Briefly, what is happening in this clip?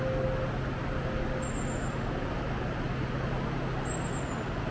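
Steady rush of river water flowing through a rocky gorge.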